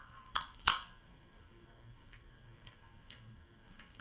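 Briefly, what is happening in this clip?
Shellfish shell cracking.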